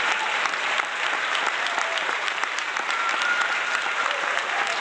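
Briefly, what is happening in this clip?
Applause: a steady, dense patter of many claps, with a few faint brief tones heard over it.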